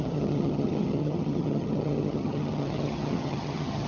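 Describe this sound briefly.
Ocean surf washing over a rocky shore, mixed with wind buffeting the camcorder microphone: a steady low rumbling rush.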